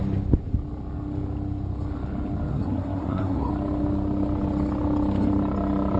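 Motorboat engine idling, a steady low hum. A single brief thump about two-thirds of half a second in.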